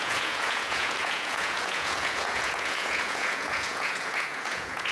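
Audience applauding, many hands clapping, tailing off slightly near the end.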